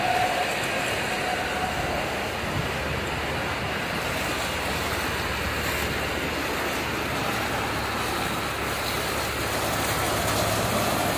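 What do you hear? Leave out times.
Steady rushing noise of water, even and unbroken throughout.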